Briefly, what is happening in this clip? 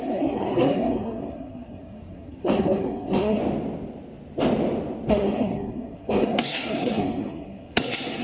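.22 rifle firing in an indoor range.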